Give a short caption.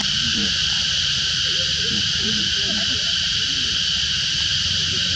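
Steady, high-pitched buzzing chorus of insects, unbroken and even in level throughout.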